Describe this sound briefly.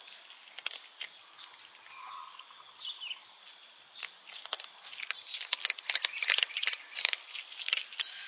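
Kittens crunching dry kibble, a dense run of small crisp clicks.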